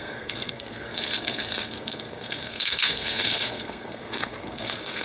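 Crinkling and rustling of the wrapping being pulled off a small perfume oil bottle, in uneven handling bursts with the loudest crackle about three seconds in.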